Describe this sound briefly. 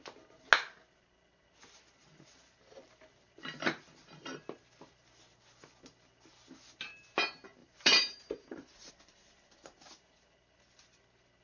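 Metal tools clanking as a mini tire changer's steel bar is fitted and worked on a mower wheel.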